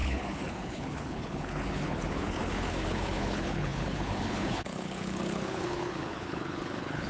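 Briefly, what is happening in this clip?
Heavy diesel trucks driving past: a Hino 500 truck's engine running as it passes.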